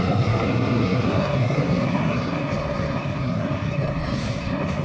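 Rear-loader garbage truck driving slowly, its engine running with a steady low rumble, and a burst of hiss near the end.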